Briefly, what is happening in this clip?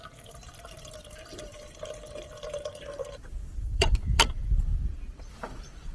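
Water poured from a copper kettle into a small brass teapot of saffron threads.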